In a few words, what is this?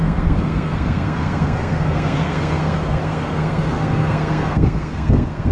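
engine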